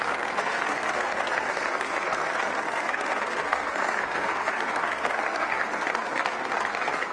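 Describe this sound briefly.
Audience applauding steadily, many hands clapping at once without a break.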